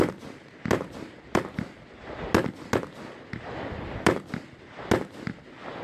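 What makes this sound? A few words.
fireworks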